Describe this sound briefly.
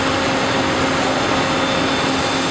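Heavy industrial machinery running steadily: an even rush of noise with several steady humming and whining tones. It comes from a hot-coiling machine winding a red-hot steel bar into a large coil spring on its rotating mandrel.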